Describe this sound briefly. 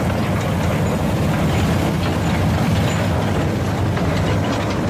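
Small narrow-gauge field-railway locomotive's engine running steadily as it hauls a train of steel tipper mine wagons.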